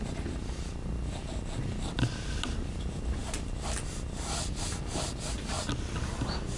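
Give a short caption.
Graphite lead in a clutch pencil sketching on paper: a series of short, light, scratchy strokes at an uneven pace.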